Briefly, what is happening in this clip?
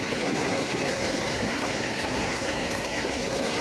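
Bulldozer at work: its diesel engine runs steadily under a dense, rapid metallic clatter from the steel tracks.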